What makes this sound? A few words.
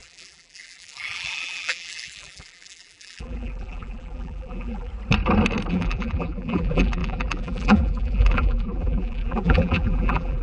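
boat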